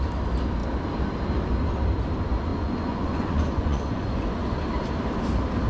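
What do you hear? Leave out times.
Light rail tram running past with a low rumble and steady electric whines.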